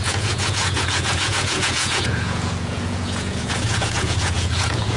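Cloth rag rubbed briskly back and forth over a small anodized metal heater-box flap plate, wiping off old foam residue. Quick, regular strokes for about two seconds, then slower, quieter wiping.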